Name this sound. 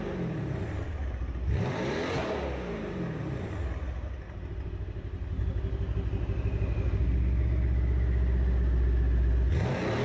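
car exhaust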